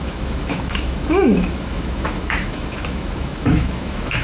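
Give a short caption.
A person biting and chewing a chocolate-glazed donut, with scattered small wet clicks and smacks of the mouth.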